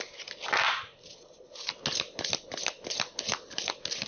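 A deck of divination cards being shuffled and handled on a table: short papery clicks and snaps, with one louder swish about a second in and a quick run of clicks, about five a second, in the second half.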